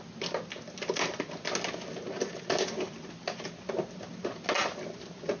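A pen scratching and picking at the plastic shrink-wrap on a DVD box, with irregular small clicks and scrapes and a few sharper snaps, and some crinkling of the plastic.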